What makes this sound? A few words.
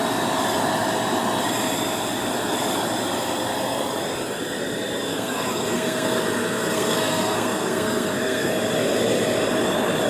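vacuum cleaner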